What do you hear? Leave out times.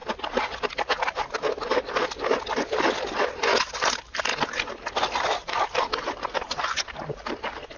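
Close-miked chewing and crunching of fried chicken with cheese sauce, played in reverse: a dense, irregular run of wet mouth clicks and crunches.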